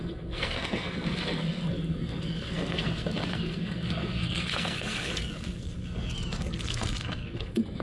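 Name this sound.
fish splashing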